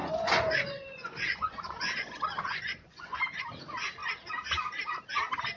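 A flock of domestic poultry clucking and chirping: many short calls in quick, irregular succession, with one longer call falling in pitch just under a second in.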